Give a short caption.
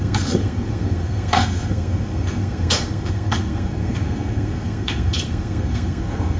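Low steady hum of room tone with scattered faint clicks and taps, irregularly spaced.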